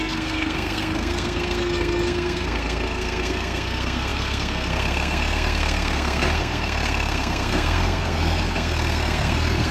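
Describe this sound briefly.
Tractor diesel engine running steadily while its hydraulics raise a loaded tipping trolley.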